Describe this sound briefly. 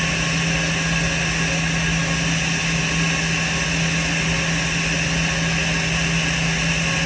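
Airbus A320's jet engines idling at the gate: a loud, steady whine and rush with a low hum under it. The engines are kept running because the APU is inoperative and ground power is not yet connected.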